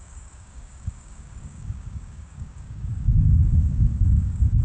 field and thunder, Latvia
thunder storm approaching
July 2010